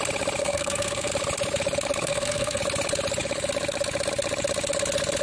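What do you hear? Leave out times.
Small stationary diesel engine driving a water pump, running steadily with a fast, even beat and a steady whine.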